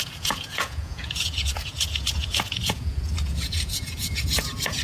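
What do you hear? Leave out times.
A large knife whittling a thin bamboo stick: irregular sharp chipping cuts and scrapes of the blade on the bamboo.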